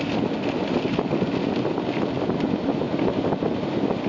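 Storm-force wind buffeting a car, heard from inside the cabin, with rain and sea spray pattering in many small ticks on the windscreen and bodywork.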